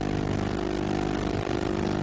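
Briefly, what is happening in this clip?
Steady machine drone: several unchanging low hum tones over a constant hiss.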